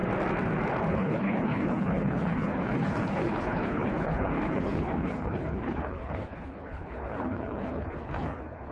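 Loud jet noise from an F-22 Raptor's twin F119 afterburning turbofans as the fighter flies past, easing off about five and a half seconds in.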